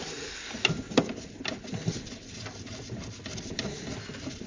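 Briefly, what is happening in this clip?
Irregular light clicks, taps and knocks with some rustling, as of hand work with tools and parts; no engine running.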